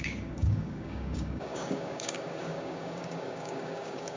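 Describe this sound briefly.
Small metal and plastic clicks and scrapes as a vape box mod and its boro tank are handled and taken apart.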